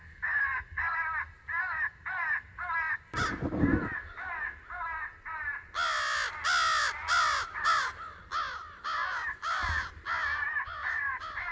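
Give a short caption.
Crows cawing continuously.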